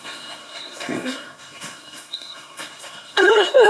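A dog whining in a high pitch that wavers rapidly up and down, starting loudly near the end, with only faint sounds before it.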